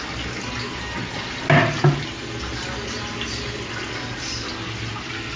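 Wash water draining by gravity from a Mito WM1 mini washing machine's drain hose, running steadily into a stainless-steel sink. Two sharp knocks close together about one and a half seconds in.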